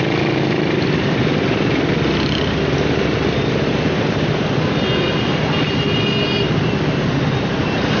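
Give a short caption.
City traffic heard from a moving motorbike: a steady wash of engine and road noise.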